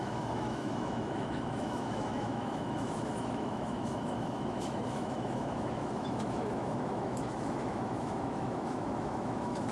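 Inside a Keihin-Tōhoku Line commuter train running past station platforms: a steady rumble of wheels and running gear, with a faint high whine through the first half and a few light clicks.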